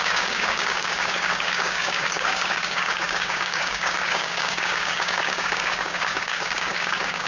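Audience applauding: dense, steady clapping that starts to die away near the end.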